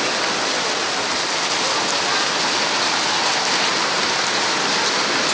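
Rain falling steadily, an even dense hiss with no breaks.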